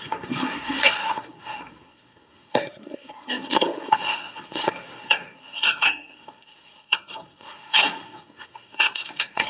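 Steel truck bed crane boom and its pins clanking and clinking as they are handled and fitted together at the mast head: a string of sharp separate metal knocks, the loudest about seven and a half seconds in.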